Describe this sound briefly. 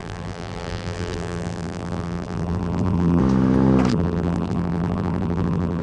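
A motor vehicle passes close by on the road.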